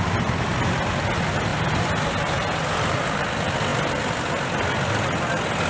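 Vintage farm tractor engine running steadily at low speed as the tractor drives slowly past.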